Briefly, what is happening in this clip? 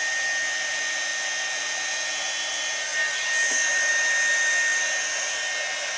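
Worx MakerX 20V battery heat gun running steadily, its fan blowing with a steady high whine, as it shrinks heat-shrink tubing over a soldered joint. A couple of faint knocks are heard along the way.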